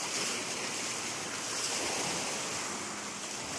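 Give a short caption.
Bayliner 2655 cabin cruiser's engine running as it passes at speed.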